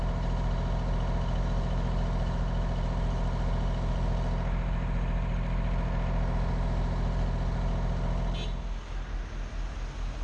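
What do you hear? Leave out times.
Fire truck's diesel engine running steadily at high revs.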